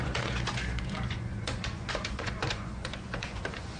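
Buttons on a desk telephone being pressed to dial a number: a run of short, irregular clicks.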